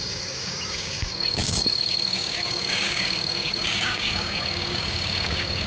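Insects trilling in one steady, high, unbroken tone, with a short sharp noise about a second in and a few faint chirps after it.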